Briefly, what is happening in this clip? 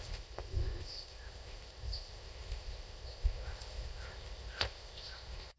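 Open-field ambience: small birds chirping now and then over a steady high-pitched whine.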